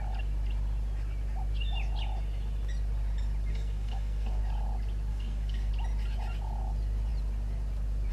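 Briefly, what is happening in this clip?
Waterhole dawn ambience: small birds chirping.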